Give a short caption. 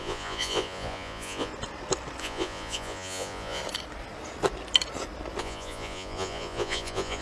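A person eating from a bowl: chewing and mouth sounds, with chopsticks clicking against the bowl now and then, over a steady low hum.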